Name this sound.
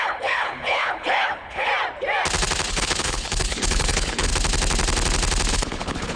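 gunfire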